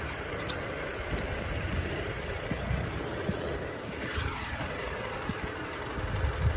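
Traxxas TRX-4 scale RC crawlers driving over pavement: an electric drivetrain whir with tyre noise, and a whine that falls in pitch about four seconds in. Wind buffets the microphone with low rumbles throughout, strongest near the end.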